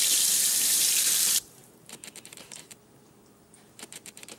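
Kitchen tap running into a stainless steel sink as a raw prawn is rinsed under the stream. The water cuts off suddenly about one and a half seconds in, leaving faint scattered clicks and drips.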